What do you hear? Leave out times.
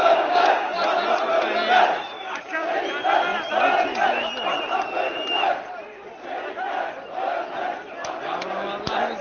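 A large street crowd shouting.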